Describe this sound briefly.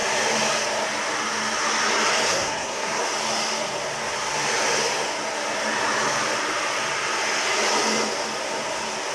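A 32 cm (12-inch) ocean drum tilted slowly back and forth.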